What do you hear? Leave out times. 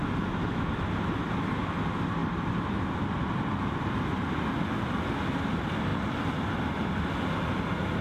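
John Deere combine harvesting corn: engine and threshing machinery running steadily as the corn header takes in the standing stalks.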